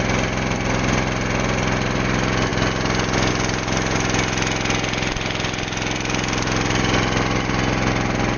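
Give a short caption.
Small wooden river boat's engine running steadily under way, an even, unchanging drone.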